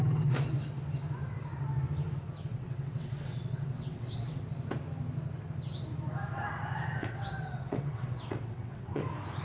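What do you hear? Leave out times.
Outdoor birdsong: small birds chirping again and again in short high notes.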